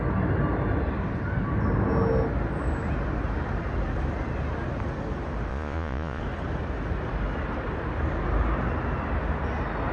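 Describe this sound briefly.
Low, steady rumble of distant engine noise, slowly fading.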